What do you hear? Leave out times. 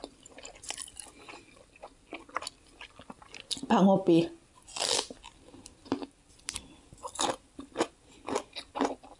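Close-up eating sounds: a person chewing grilled pork and crisp fresh greens, with many small, irregular crunches and wet clicks.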